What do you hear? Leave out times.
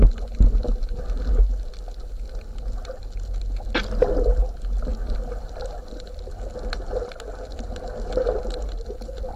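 Muffled underwater sound from a camera in a waterproof housing: a heavy, uneven low rumble of water moving past it, with scattered knocks and clicks.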